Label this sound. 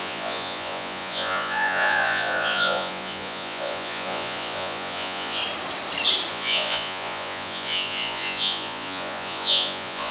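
rooster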